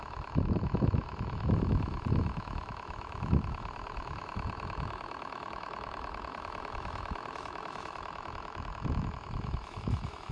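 A model Q series V-twin steam engine running at speed, a steady rapid chuffing clatter with a ringing pitch to it. Irregular low bumps come in about half a second in and again near the end.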